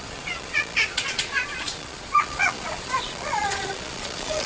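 Sheepadoodle puppies play-wrestling, giving a string of short, high squeaks and yips with a few whiny notes that slide up and down in pitch.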